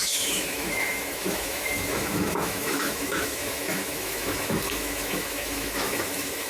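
Light, scattered clicks and knocks of kitchen utensils handled on a counter, about five in all, over a steady faint hiss.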